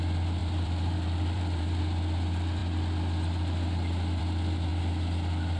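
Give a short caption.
Balkar B-525 combine harvester running steadily while cutting wheat: a constant low engine drone with the whirr of the reel and threshing machinery, unchanging throughout.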